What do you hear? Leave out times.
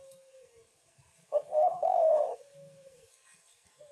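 Spotted dove cooing.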